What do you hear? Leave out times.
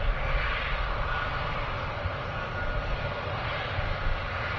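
Aircraft engines running steadily: a whine of several constant tones over a rushing noise.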